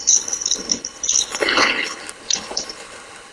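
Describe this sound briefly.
Test cable being handled and plugged in: faint scattered clicks and rustles of the leads and connectors.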